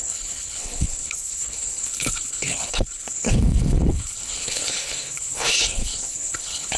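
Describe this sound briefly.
Steady high-pitched insect drone.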